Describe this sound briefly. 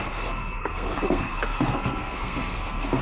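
Flat paintbrush stroking wet white paint across a canvas: soft, irregular brushing and scrubbing strokes.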